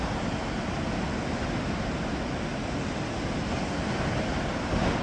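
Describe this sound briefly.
Heavy ocean surf breaking around rocks below, a steady, even rush of noise.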